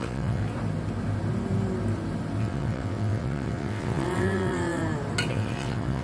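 A steady low mechanical hum in the kitchen under the simmering wok, with a brief hummed voice tone about three and a half seconds in and a metal spatula clinking once against the wok about four and a half seconds in.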